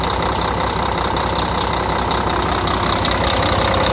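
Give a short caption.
2007 Volvo VED12 12-litre inline-six diesel idling steadily in the truck.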